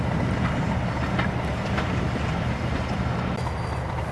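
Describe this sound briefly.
Diesel locomotive running with its train, its engine sounding steadily throughout.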